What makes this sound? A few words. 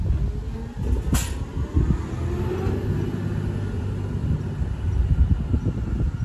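garbage truck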